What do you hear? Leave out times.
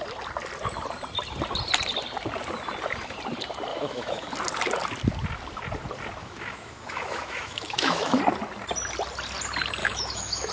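Canoe paddle strokes: irregular splashes and water trickling off the blade as the canoe runs downstream.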